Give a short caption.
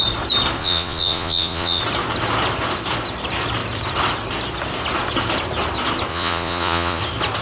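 A brood of ducklings peeping in quick runs of high calls while pecking grain from a plastic basin, with many small ticks of bills against the plastic.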